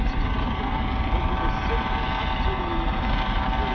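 Coast Guard rescue helicopter hovering close by: a steady heavy rotor and turbine noise with a steady high whine running through it.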